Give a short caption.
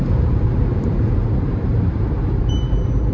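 Cabin noise at highway speed in a Stage 1 tuned Volkswagen Virtus 1.0 TSI with a manual gearbox: a steady low drone of engine, tyres and wind.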